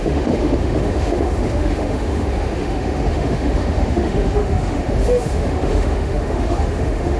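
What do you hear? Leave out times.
Heritage passenger train running along the track, heard from an open carriage window: a steady rumble of wheels on rail with a few faint clicks over rail joints, and wind buffeting the microphone.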